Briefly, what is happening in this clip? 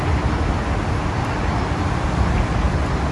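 Steady low outdoor rumble of city background noise.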